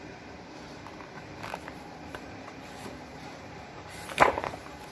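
A large hardback picture book being handled and a page turned, with faint taps and then one brief, sharp paper rustle about four seconds in.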